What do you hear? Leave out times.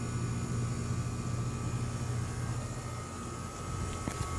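Outdoor air-conditioner condenser unit running: a steady mechanical hum and fan drone with a constant whine.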